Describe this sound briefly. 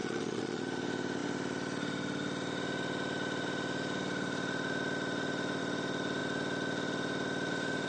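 Honda VTR1000 SP-2's 90° V-twin engine idling through an aftermarket IXIL silencer.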